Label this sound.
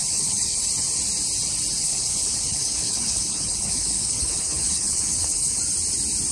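cicadas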